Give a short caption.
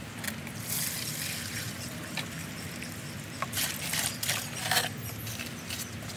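Compost tea being poured onto garden beds, a steady trickle of liquid.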